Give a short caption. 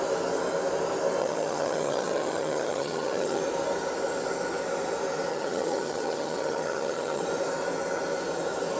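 Gas torch flame hissing steadily as it heats an aluminium motorcycle primary housing's bearing bore.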